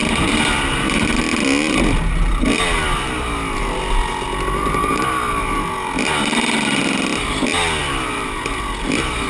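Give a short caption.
Dirt bike engines revving.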